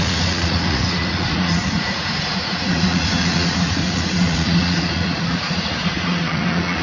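Intermodal freight train cars rolling past: a loud, steady roar of steel wheels on the rails.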